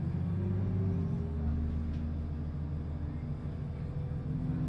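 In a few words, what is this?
bus engine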